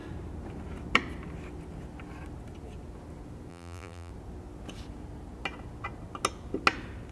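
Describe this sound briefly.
Sharp clicks from a hand tool tightening the aluminum roof rack's mount bolts.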